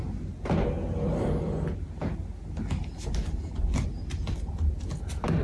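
Movement noise in a small room: scattered light clicks and rustles, with a dull thump about half a second in and two louder thumps near the end as someone sits down in an upholstered armchair.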